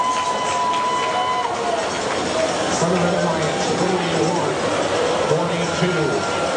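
Loud, steady din of a robotics competition arena: crowd voices and machine noise mixed together. A steady high tone sounds for about a second and a half near the start, and a fainter one near the end.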